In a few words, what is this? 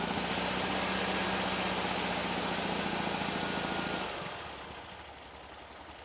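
van engine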